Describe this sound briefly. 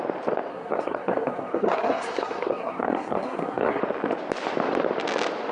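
New Year's Eve fireworks going off all around.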